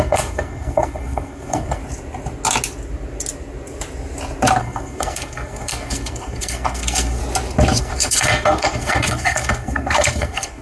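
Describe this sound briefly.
Irregular clicks and knocks of hard plastic parts and a screwdriver being handled inside the opened black plastic case of a portable speaker, as the battery pack is worked loose.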